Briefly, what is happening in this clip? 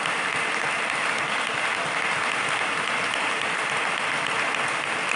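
Audience applauding steadily: many hands clapping together, with individual sharp claps standing out from the dense patter.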